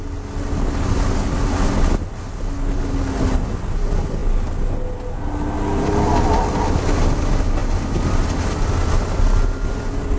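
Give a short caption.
BMW E36 M3's straight-six engine under hard acceleration, heard from inside the cabin: its pitch climbs, falls back, and climbs again several times.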